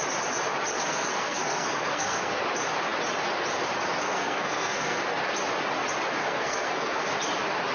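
Forest ambience: a steady hiss with short high-pitched chirps from small creatures, repeating irregularly about one or two a second.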